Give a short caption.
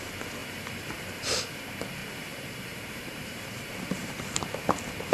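Laces being pulled and tightened on a black hiking boot: scattered small clicks and a few short swishes over a steady hiss.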